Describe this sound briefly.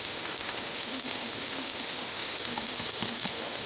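Pot of zarda (sweet rice with sugar syrup and ghee) sizzling steadily on the heat, with small crackles, as the syrup that the sugar released cooks off.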